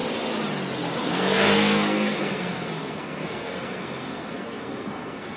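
A motor vehicle passes close by on the street. Its engine note and tyre noise swell to a peak about one and a half seconds in, then drop in pitch and fade as it moves away.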